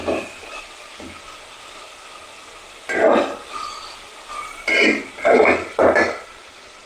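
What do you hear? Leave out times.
A long metal spoon scraping and clattering against a large aluminium pot as beef pieces are stir-fried (bhuna) in oil with ginger-garlic paste.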